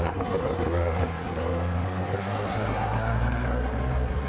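A car's engine driving past, its pitch rising slowly as it accelerates.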